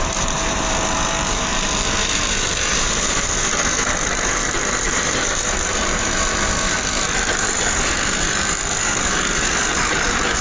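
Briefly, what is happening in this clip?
Homemade electromagnetic oscillator engine of a paper-winged robotic insect running: its copper-wire coils drive the wings with a fast, steady mechanical rattle.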